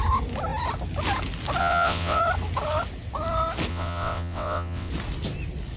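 Chickens clucking: a drawn-out rising call, then a string of short, evenly repeated clucks over a few seconds.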